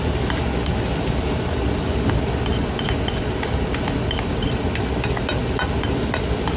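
Chopped fresh chillies scraped off a plate with a plastic spatula into a pan of shallots and garlic frying in oil: a low steady sizzle under a run of clicks and taps of spatula on plate and pan, growing busier about halfway, with two sharp knocks near the end.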